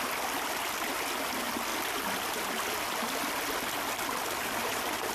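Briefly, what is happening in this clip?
A small river running steadily, an even rush of flowing water.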